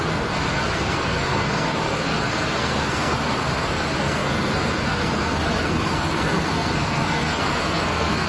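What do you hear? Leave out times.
Tuzobús city bus running steadily at close range after its crash.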